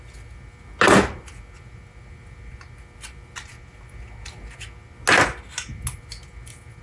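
Two sharp knocks, about four seconds apart, among light clicks from parts being handled while clamps are shifted on a voice-coil former on a metal winding spindle.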